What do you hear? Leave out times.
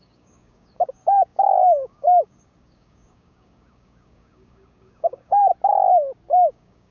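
Spotted dove cooing: six short phrases of a few rolling notes each.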